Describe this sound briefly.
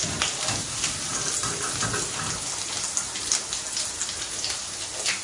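Potato and poha cutlets frying in hot oil, done: a faint steady sizzle with scattered crackles and pops.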